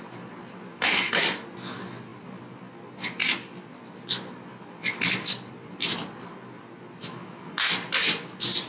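A small matchbox being tossed and flipped over and over, landing with sharp clattering knocks, often two in quick succession, more than a dozen in all.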